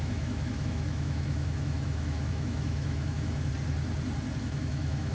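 1966 Pontiac Catalina wagon's engine idling steadily, a low even rumble, as the car moves slowly under its own power.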